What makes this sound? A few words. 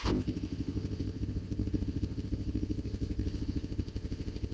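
ATV engine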